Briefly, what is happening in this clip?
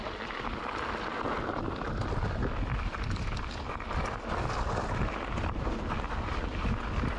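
Mountain bike riding fast down a rocky gravel trail: wind rushing over the action camera's microphone over the rumble of tyres on loose stones, with frequent clatter from the bike.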